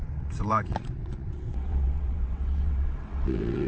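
Steady low rumble like a running car, with a humming drone of a few steady tones joining in near the end.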